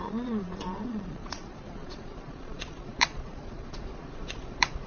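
A woman's closed-mouth "mmm" hum of enjoyment while eating, wavering up and down in pitch and ending about one and a half seconds in. After it come a handful of sharp, separate clicks, two of them louder than the rest.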